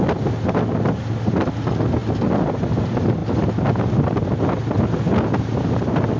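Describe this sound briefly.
Wind buffeting the microphone of a phone filming from a moving bus, full of short gusty crackles, over a steady low drone from the bus and its tyres on the road.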